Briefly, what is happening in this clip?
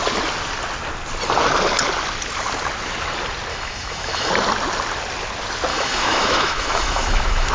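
Small waves lapping and washing on a shell-and-sand shoreline.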